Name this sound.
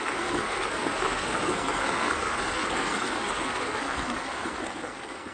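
running water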